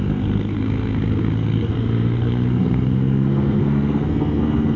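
An engine idling steadily, a low even hum that holds one pitch throughout.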